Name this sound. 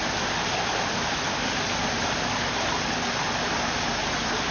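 ambient noise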